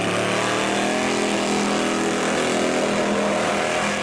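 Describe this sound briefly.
Jeep mud truck's engine revving hard at full throttle.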